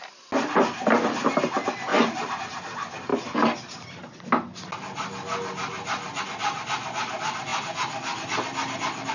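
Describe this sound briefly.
Woodworking tools on wood.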